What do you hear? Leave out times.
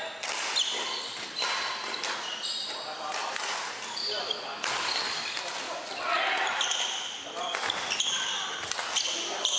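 Badminton rally in a large, echoing hall: sharp racket strikes on the shuttlecock and footsteps on the wooden court, with background chatter from people nearby throughout.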